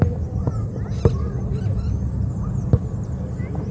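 A leather football struck by foot or head as it is kept in the air: three sharp knocks, the loudest near the end, over a steady low rumble, with birds calling.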